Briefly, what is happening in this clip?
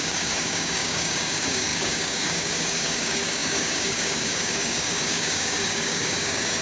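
Horizontal band sawmill running, its blade cutting lengthwise through a mahogany log: a steady, hissing mechanical whine that holds even throughout.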